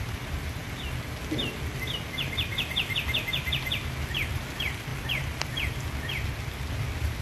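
A songbird singing a phrase of short down-slurred whistled notes that quicken into a fast run and then slow again, over the steady hiss of light spring rain and a low rumble.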